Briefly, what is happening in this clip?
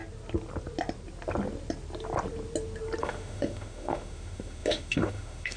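A person drinking water from a glass mug: a run of gulps and wet swallowing clicks in the mouth and throat.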